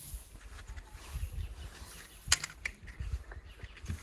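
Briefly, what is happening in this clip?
Granulated sugar pouring from a plastic bowl onto strawberries in an aluminium basin: a soft, steady hiss.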